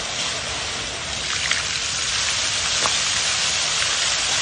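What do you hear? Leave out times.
Decorative garden fountain running, its jets falling back into the basin in a steady splash of water.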